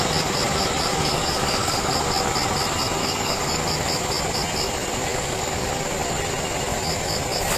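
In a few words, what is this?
insect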